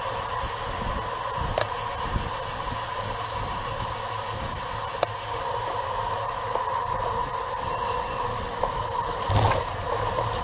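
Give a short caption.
Steady rush of wind and tyre noise from a road bike riding in a racing pack at about 30 mph, with a constant hum and a few sharp knocks from road bumps.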